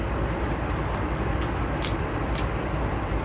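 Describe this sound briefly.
A person chewing a breaded chicken nugget: scattered faint clicks from the mouth and the coating over a steady low hiss.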